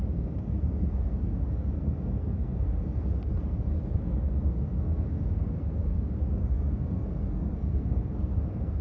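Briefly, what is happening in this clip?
Steady cabin noise inside an Airbus A319 jet airliner on approach: a deep, even rumble of the engines and the air rushing past the fuselage.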